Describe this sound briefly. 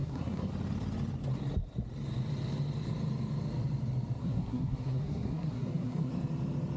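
Motorcycle engine running under way, its note rising and falling as the speed changes over a steady low rumble.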